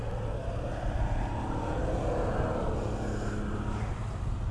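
An engine running at low speed, swelling and fading over a couple of seconds, over a steady low rumble.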